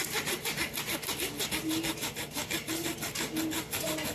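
Dinner knife sawing back and forth through an apple piece on a cutting board: a quick, even run of rasping strokes, several a second.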